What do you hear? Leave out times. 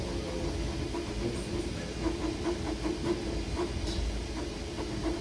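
Creality Ender-3 V3 KE 3D printer running a print: a steady fan hiss, with a low stepper-motor tone that comes and goes in short irregular pulses as the print head moves.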